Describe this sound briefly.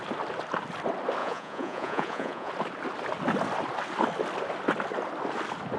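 River current rushing and splashing over a shallow stony bed close by, a steady wash broken by many small irregular splashes and gurgles.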